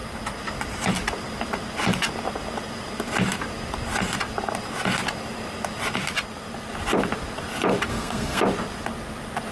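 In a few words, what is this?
knocking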